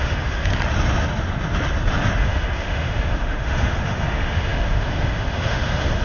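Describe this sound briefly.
Strong wind rumbling on the microphone, with choppy lake waves washing and splashing around a wooden sea kayak.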